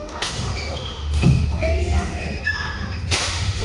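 Badminton doubles rally: a few sharp racket hits on the shuttlecock about a second apart, with short squeaks from shoes on the court floor in between.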